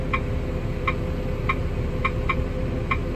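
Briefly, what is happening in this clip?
Short key-press clicks from a CHCNAV NX510 tablet's on-screen keyboard: ten irregularly spaced ticks, one per letter as a field name is typed, over a steady engine hum.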